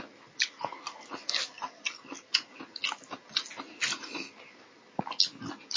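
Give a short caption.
Close-miked eating by mouth.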